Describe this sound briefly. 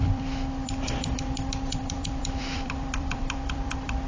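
Mad Catz M.O.J.O. M1 gaming mouse buttons clicking on its Dakota micro-switches.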